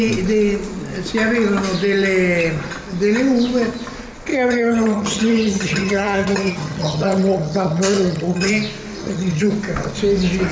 Offida AP, Italia - mach den mund weit auf apri bene la bocca convivio
food gallery-nutrirsi di arte cultura territorio
#foodgallery
31 May 2013, ~14:00